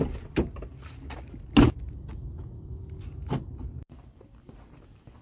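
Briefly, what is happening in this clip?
Car door being opened from inside with clicks of the handle and latch.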